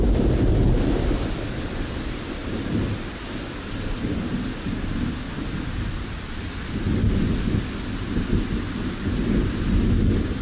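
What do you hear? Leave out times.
Thunderstorm: rain falling steadily under long rolls of thunder.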